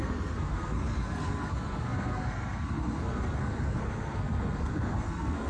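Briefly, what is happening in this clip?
Busy city street ambience: steady traffic noise with a low rumble from passing cars.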